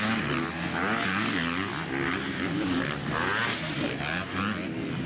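Motocross dirt bikes racing: several engines revving up and down as the riders accelerate and shift, with one bike close by at the start.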